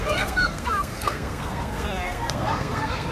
Erchong Floodway, New Taipei City - Holiday in the Park
Dog, kids, basketball, Aircraft flying through, Rode NT4+Zoom H4n
New Taipei City, Taiwan, 12 February 2012